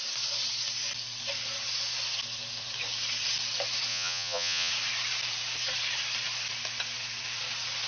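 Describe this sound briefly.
Marinated pork ribs sizzling as they fry in a little oil in a hot nonstick pan, with a few sharp clicks of metal tongs as pieces are laid in and moved.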